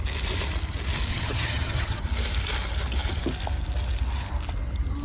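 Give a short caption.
Wind rumbling on the microphone.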